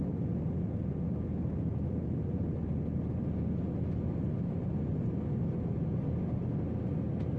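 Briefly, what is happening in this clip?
Steady cabin noise of a jet airliner in flight: the low rumble of the engines and rushing air heard from inside the cabin, with a faint steady hum over it.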